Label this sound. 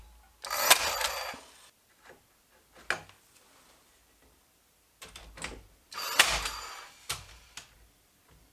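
nail gun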